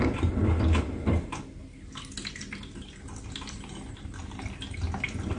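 Bosch Serie 6 front-loading washing machine drum tumbling a carpet, with water and suds sloshing against the door glass during the wash phase after heating has finished. The sloshing dies down about one and a half seconds in and picks up again near the end.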